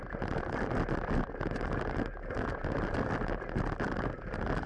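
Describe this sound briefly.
Continuous wind rush and road rumble from riding a bicycle, with wind buffeting the action camera's microphone; the noise dips briefly again and again.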